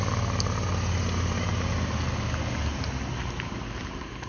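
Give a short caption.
1973 Moto Guzzi Eldorado's 850 cc transverse V-twin running through aftermarket torpedo mufflers as the bike passes close by and rides away.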